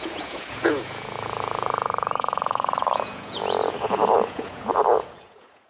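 Frog croaking: a long, rapid pulsed croak that swells louder from about one to three seconds in, then a few shorter croaks, with faint high chirps over them. The sound fades out just before the end.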